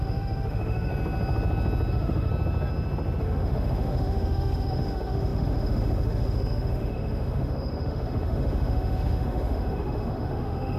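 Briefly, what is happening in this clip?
Small helicopter's engine and rotor running steadily, heard from inside the cabin: a loud drone with a fast low rotor beat and a few steady whining tones, as the helicopter descends to land.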